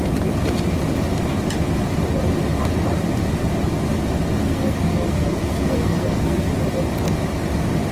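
Steady low background rumble, with a few faint scratchy ticks from a flat scalpel blade paring down a thick foot callus.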